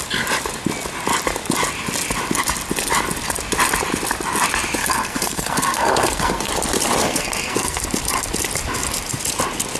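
Hoofbeats of a Tennessee Walking Horse gelding under a rider, clopping on gravel, growing louder in the middle as the horse comes closest.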